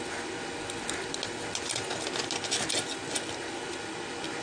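A quick run of small sharp clicks and taps from small brass model-locomotive parts and wires being handled and fitted together, starting about a second in, the loudest near two seconds.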